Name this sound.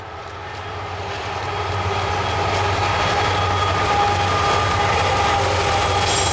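freight train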